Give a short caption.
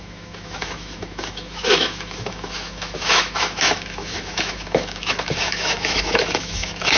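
Cardboard box and paper manuals being handled during unboxing: scattered faint rustles and light knocks.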